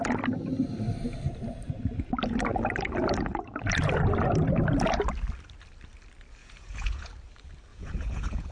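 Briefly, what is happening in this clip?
Scuba divers' exhaled bubbles gurgling and rushing past an underwater camera housing in long bursts, one burst per exhalation through the regulator.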